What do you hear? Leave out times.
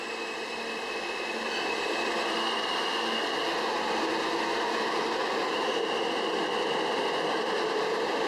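Alstom R160A-1 subway train pulling out of an underground station.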